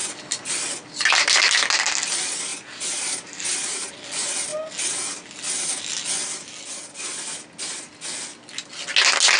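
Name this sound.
spray can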